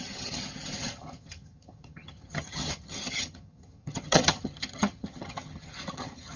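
Safety box cutter slicing along the packing-tape seam of a cardboard box, a scraping, tearing sound. Then come a few sharp knocks and rustles of cardboard as the box is handled, the loudest about four seconds in.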